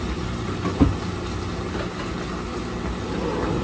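Steady cooking noise from a pot of chicken stew on the stove, with a light knock about half a second in.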